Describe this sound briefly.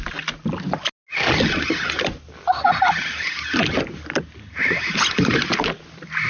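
Knocks, clicks and clatter of gear being handled on a jet ski afloat, with repeated short bursts of water splashing and a faint steady low hum underneath.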